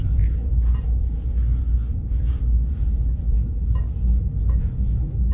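Steady low room rumble with faint, scattered soft clicks and smacks of someone eating at a table.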